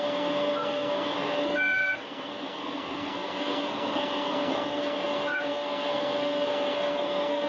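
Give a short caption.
Electric train running at steady speed, heard from inside the carriage: continuous running noise with a steady whine held at one pitch.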